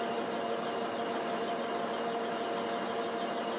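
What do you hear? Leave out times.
Milling machine running a cutter that machines down a cast iron valve guide on a cylinder head: a steady motor hum under the continuous rasp of cutting.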